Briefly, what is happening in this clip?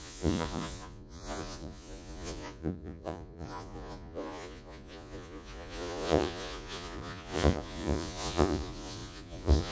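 A cardboard box being opened and its contents unpacked by hand: irregular rustling and crinkling of plastic wrap and cardboard, with sharp knocks and scrapes as the flaps are opened and a bagged heat press is lifted out.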